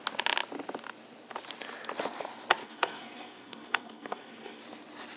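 Scattered small clicks and scrapes of a screwdriver working a small Phillips screw out of a motorcycle helmet's plastic inner liner, mixed with handling noise from the helmet and a hand-held camera. The sharpest click comes about two and a half seconds in.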